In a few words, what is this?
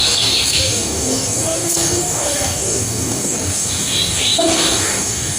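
background chirping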